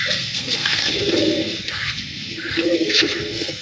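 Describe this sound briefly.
Domestic pigeons cooing in a loft, a low throbbing call repeated a few times.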